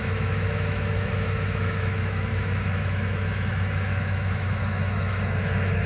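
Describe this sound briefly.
Hitachi Zaxis 210 amphibious excavator's diesel engine running steadily as the machine digs.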